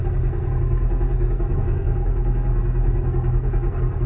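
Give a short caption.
Side-by-side UTV engine heard from inside the cab.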